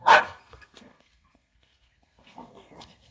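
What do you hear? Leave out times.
A dog barking at a rooster in short, sharp barks.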